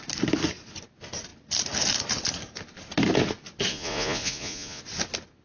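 Trading-card pack wrapper crinkling and tearing as it is opened by hand, with the cards rustling and clicking against each other in a quick run of short crackles.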